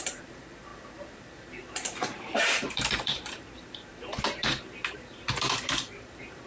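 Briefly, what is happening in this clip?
Typing on a computer keyboard.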